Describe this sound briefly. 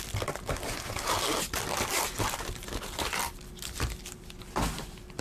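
Plastic shrink-wrap crinkling and tearing as sealed trading-card boxes are unwrapped. The foil packs and cardboard boxes are handled throughout, giving irregular rustles and sharp knocks.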